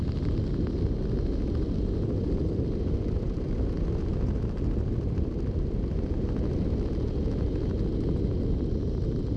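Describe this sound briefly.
Wind rushing over a GoPro camera's microphone during parachute canopy flight: a loud, steady low rumble, easing briefly a few times.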